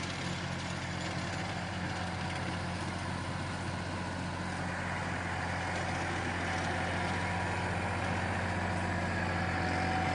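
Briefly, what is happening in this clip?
Massey Ferguson 2605 tractor's diesel engine running steadily as the tractor drives forward with the PTO turning a rear rotary cutter (bush hog). A steady drone.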